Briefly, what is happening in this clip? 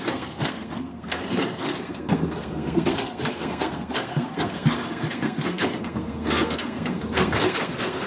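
Excavator's diesel engine running steadily while its steel bucket digs and scrapes through rocky soil, with a constant clatter and knock of stones.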